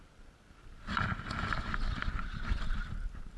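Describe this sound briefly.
Jacket sleeve rubbing and knocking against a chest-mounted action camera as a fish is hooked and reeled in on a spinning rod.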